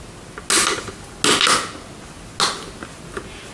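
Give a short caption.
A utility knife blade cutting around a thin clear plastic water bottle, the plastic crinkling and crackling with sharp clicks.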